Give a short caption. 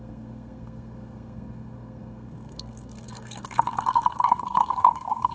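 Fanta Orange soda poured from a bottle into a glass measuring cup.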